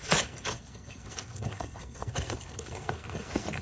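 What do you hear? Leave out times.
A package being opened by hand: irregular crinkling, rustling and scraping of packaging.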